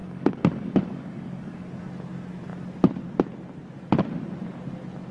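Aerial firework shells bursting in the sky: six sharp booms in irregular groups, three in quick succession about half a second in, two more past the middle and a last one shortly after, each with a short echo. A low steady hum runs underneath.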